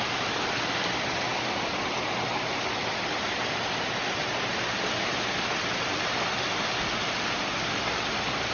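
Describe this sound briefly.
Heavy rain falling steadily on trees and foliage, a dense, even hiss with no break.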